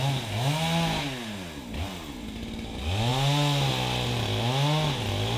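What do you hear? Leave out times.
Chainsaw revved up and down again and again, each rev rising and falling in pitch.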